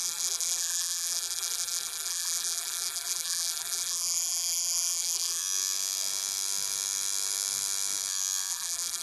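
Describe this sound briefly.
Electric tattoo machine buzzing steadily while lining a tattoo, with a few brief shifts in its pitch.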